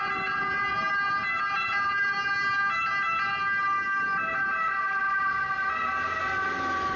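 Italian Red Cross ambulance's siren sounding loudly as the van drives past, a steady high tone that keeps switching between pitches. Road noise swells near the end.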